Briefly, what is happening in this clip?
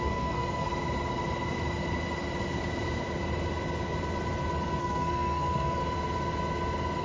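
Helicopter in flight, heard from inside a helicopter's cabin: a steady low rotor and engine rumble with a steady high turbine whine over it.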